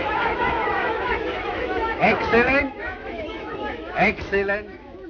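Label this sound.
children's voices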